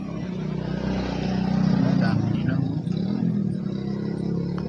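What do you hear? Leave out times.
A passing motor vehicle.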